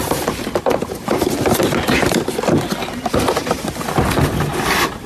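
Cardboard box being handled and turned over in the hands: rubbing and rustling of fingers on the cardboard with a run of light, irregular taps and knocks.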